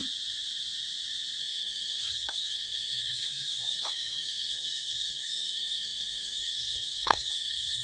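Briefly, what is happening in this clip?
Steady high-pitched drone of insects, faint.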